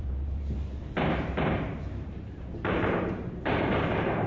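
Boccette balls striking on the billiard table: four sharp knocks, two close together about one and a half seconds in and two more over the next couple of seconds, each with a short ringing tail.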